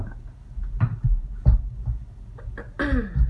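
A few separate light knocks and clicks from kitchen equipment being handled, with a short voice-like sound about three seconds in.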